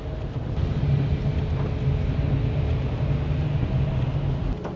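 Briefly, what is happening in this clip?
Engine and road noise heard from inside a moving car.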